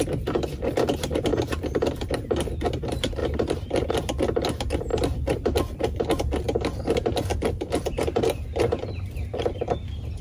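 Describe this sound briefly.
A T25 Torx screwdriver driving a trim screw back into the Jeep's plastic interior trim through a nylon strap.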